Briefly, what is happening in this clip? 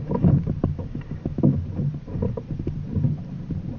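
Sea water sloshing and slapping against the hull of a small open boat.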